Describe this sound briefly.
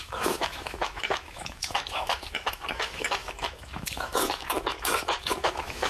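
Close-miked slurping and chewing of enoki mushrooms in spicy chili-oil broth: a dense, irregular run of wet smacks and slurps.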